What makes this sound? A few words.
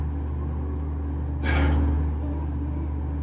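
breathing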